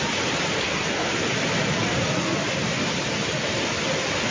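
Heavy rain falling and muddy floodwater rushing down steps, a steady, even wash of water noise.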